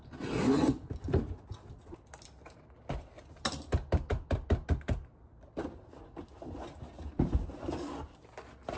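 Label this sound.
handling noise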